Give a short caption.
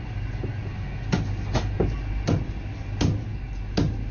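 Heavy cleaver chopping braised goose wings on a thick round wooden chopping block.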